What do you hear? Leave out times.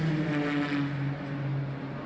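Race car engines running at speed on the track.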